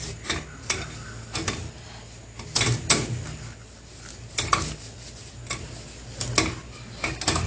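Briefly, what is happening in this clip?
Popcorn kernels popping inside a closed aluminium pressure cooker.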